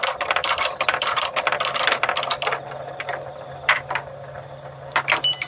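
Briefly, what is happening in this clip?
Metal marbles rolling and clattering through a wooden marble machine.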